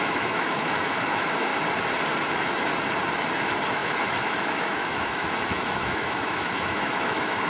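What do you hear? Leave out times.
Steady rain, an even hiss that does not let up, with a faint steady hum underneath.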